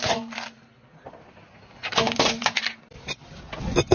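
Hard plastic cracking and crunching under a car tyre as it rolls over a plastic toy, in two bursts about two seconds apart, then a few sharp separate cracks near the end.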